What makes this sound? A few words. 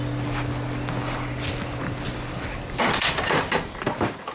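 footsteps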